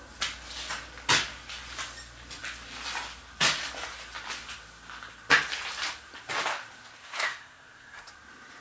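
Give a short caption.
A few sharp knocks and scuffs at uneven intervals.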